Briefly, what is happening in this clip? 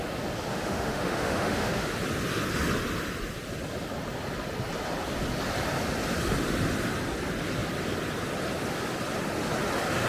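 Sea waves breaking and washing up a beach.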